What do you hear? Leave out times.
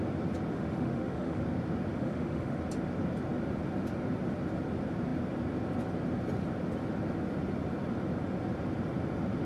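Airliner cabin noise in flight: a steady, even drone of engines and rushing air, strongest in the low range.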